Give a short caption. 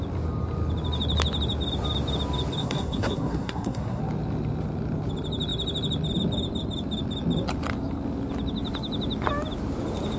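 A cricket chirping.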